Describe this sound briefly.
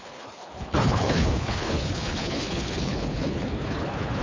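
Rocket engines igniting at launch.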